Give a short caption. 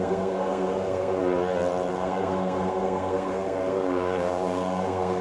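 Motorcycle engine running at a steady high speed as it circles on the vertical wooden wall of a well-of-death drum. The pitch barely changes.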